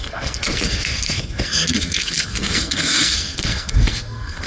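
Clothing rustling as dirt is brushed off it, with scattered clicks and scuffs of camping gear being handled.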